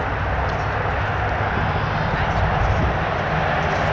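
Steady wind rumble on the microphone of a camera riding along on a moving bicycle.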